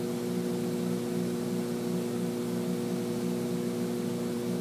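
Steady electrical mains hum, several low tones held without change.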